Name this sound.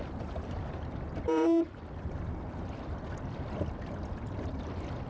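horn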